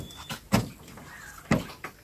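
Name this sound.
fishing pole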